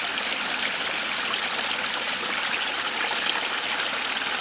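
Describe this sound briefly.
Shallow stream water flowing steadily, an even rushing with a constant high hiss on top.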